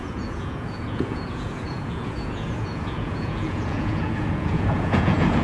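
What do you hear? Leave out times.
A diesel train approaching.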